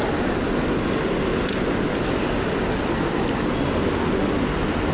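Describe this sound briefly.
Steady rush of fast-flowing creek water spilling over a low dam.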